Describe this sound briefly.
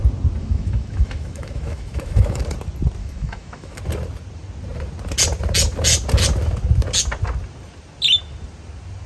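Budgerigars chirping.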